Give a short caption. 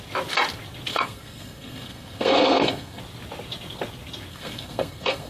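A metal spoon spreading cream over a sponge layer inside a metal cake ring, with scraping and occasional sharp clicks of the spoon against the ring.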